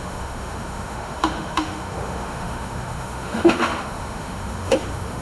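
A few faint, sharp clicks or taps over a quiet background hiss: two about one and a half seconds in, a short cluster near the middle, and one more near the end.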